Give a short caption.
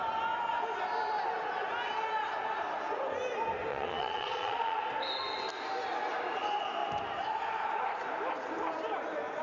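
Unintelligible voices calling and shouting throughout, echoing in a large hall, over a Greco-Roman wrestling bout on the mat, with a few dull thuds of bodies hitting the mat and a couple of brief high squeals.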